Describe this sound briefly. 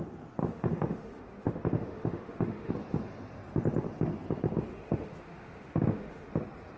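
Aerial fireworks bursting: an irregular series of sharp bangs and pops, often in quick clusters of two or three, about two dozen in all.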